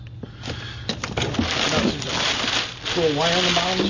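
Clear plastic packaging bag crinkling and rustling as it is handled, with a few sharp clicks.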